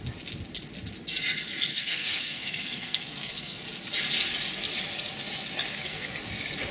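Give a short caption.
Beaten egg and cha-om (acacia shoots) sizzling in hot oil in a wok.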